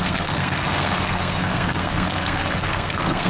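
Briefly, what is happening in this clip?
Thick beef kurma gravy simmering in a pan on a gas stove: a steady hiss with scattered small pops and crackles.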